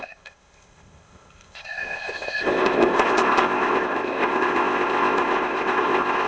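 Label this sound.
electric motor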